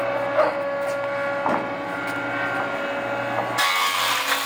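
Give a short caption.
Stationary jointer running with a steady motor hum.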